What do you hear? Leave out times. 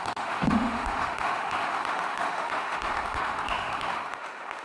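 Audience applauding.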